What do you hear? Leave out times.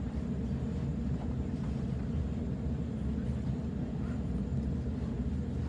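Interior of a Sydney Trains Waratah B-set electric train carriage: a steady low rumble and hum from the train.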